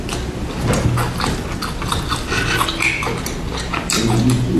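Close-miked chewing of a crunchy sesame-coated chocolate sandwich cookie: a steady run of small crunches and clicks.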